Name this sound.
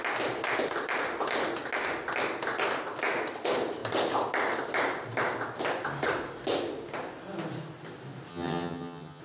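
clapping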